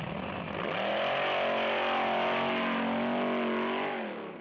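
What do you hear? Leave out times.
Lifted hill-climb truck engine revving again and again, pitch rising and falling.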